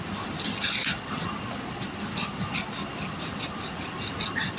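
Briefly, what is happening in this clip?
Scissors snipping through thin colour paper: a run of faint, short snips as slits are cut one after another.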